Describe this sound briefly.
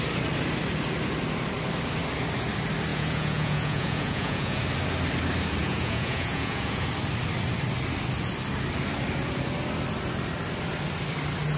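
Road traffic passing on a wet road: cars, trucks and motorbikes, tyres hissing on the wet asphalt over a steady mix of engine noise.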